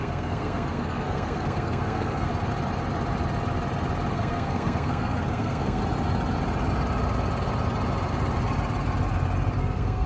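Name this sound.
tractor engine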